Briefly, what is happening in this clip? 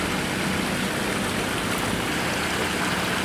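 Water pouring steadily over a small stepped weir into the river, a constant even rush with no pauses.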